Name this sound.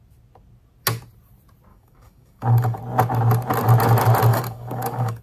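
sewing machine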